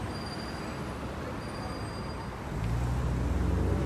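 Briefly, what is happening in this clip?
Steady road traffic noise from a busy multi-lane city street.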